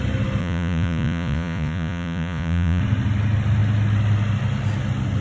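Compact tractor's engine running steadily as it drives along the road, getting a little louder and lower in pitch about halfway through.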